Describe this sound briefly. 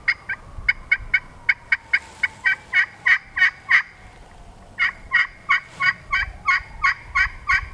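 Turkey pot call with a crystal playing surface over a carbon fiber soundboard, scratched with a dymondwood striker, making sharp popping turkey yelps.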